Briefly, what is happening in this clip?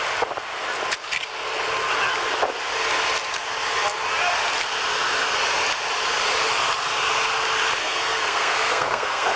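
Rustling and knocking of a body-worn camera as its wearer walks, over a loud steady hiss of outdoor noise.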